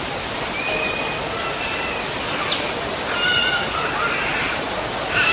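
Birds calling over a steady outdoor hiss: short thin whistles, and two louder, harsher calls about three and five seconds in.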